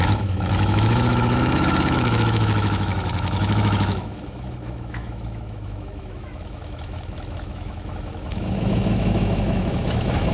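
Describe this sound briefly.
Off-road trial truck's diesel engine revving hard under load as it climbs, pitch swinging up and down.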